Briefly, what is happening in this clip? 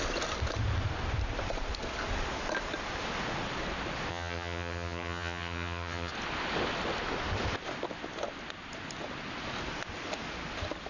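Charcoal fire in a small metal brazier crackling, with scattered pops and ticks.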